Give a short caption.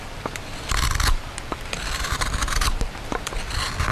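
Hook knife carving out the hollow of a wooden bowl.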